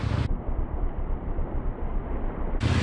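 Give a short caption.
Motorcycle engine running on the move, with wind rushing over the microphone.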